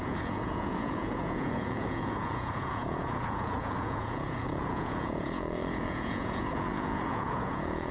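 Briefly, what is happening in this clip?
Dirt bike engine running hard while ridden off-road, its pitch rising and falling over and over as the throttle is worked on and off.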